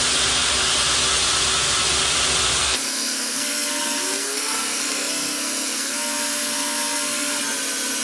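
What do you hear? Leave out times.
Belt grinder running as a 52100 steel knife blade is ground on it: a steady grinding rush over a constant motor hum.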